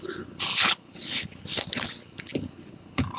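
Trading cards being handled in gloved hands, sliding and scraping against one another: a few short, quiet rustles and scrapes, the clearest about one and a half seconds in.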